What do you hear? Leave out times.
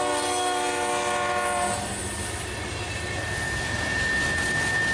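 Freight train led by a BNSF GE C44-9W diesel locomotive, its air horn sounding long, long, short, long (the standard grade-crossing warning) over the rumble of the diesel engine.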